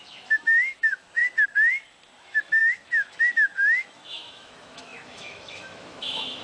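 A person whistling close by: short, clear swooping notes, mostly rising, in three quick runs with brief pauses between them. The whistling stops about four seconds in.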